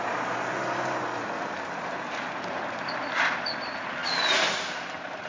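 A Mercedes-Benz fire truck and a fire-service van driving in over dusty ground with their engines running. Two short hissing bursts come about three and about four and a half seconds in; the second is the louder.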